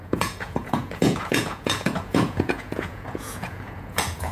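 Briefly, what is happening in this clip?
Irregular knocks and taps from a papillon's paws and claws moving on the lid of a hollow storage ottoman.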